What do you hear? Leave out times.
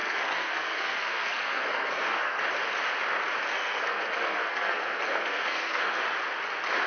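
Steady audience applause, a dense even clapping.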